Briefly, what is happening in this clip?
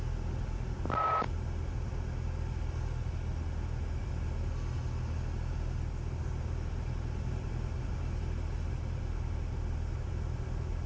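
Cessna 172 engine droning steadily at low power, heard from inside the cabin during the landing approach.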